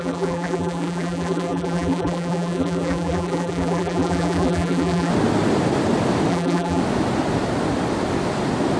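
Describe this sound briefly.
Ocean surf breaking and washing over a flat rock shelf and onto the beach.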